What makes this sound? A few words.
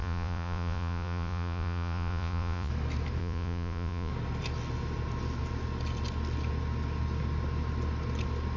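hum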